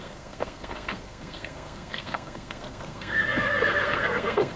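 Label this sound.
horse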